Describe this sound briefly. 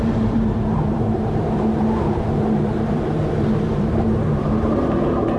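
An engine running at a steady speed: a constant low drone with an even hiss above it, unchanging throughout.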